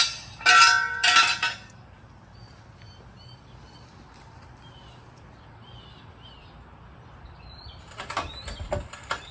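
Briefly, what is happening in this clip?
Steel floor jack and jack-stand hardware clanking.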